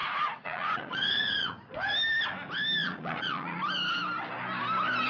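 A woman screaming in terror over and over in short, high-pitched shrieks, each rising and falling, with only brief breaths between them.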